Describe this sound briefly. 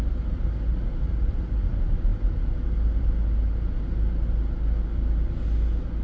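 Car slowly creeping in a queue, heard from inside as a steady low rumble with a faint steady hum.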